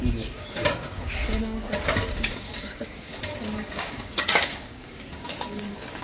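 Dishes and utensils clinking now and then, in short scattered clinks and knocks.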